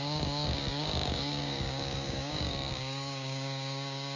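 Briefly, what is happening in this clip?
Chainsaw running steadily while cutting wood.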